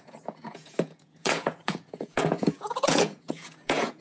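Irregular wooden knocks and clatter as quick-release bar clamps are taken off and a freshly chiselled log is handled and lifted from a wooden workbench, with a short scraping rub about two and a half seconds in.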